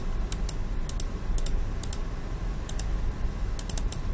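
Computer mouse buttons clicking: about a dozen short, sharp clicks at irregular intervals, several in quick pairs, over a low steady hum.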